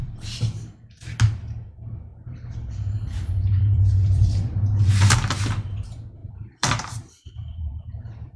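Handling noise from hand stitching on a piece of needlework: a few sharp knocks and bumps against the work, with a longer rubbing, swishing stretch in the middle over a low rumble.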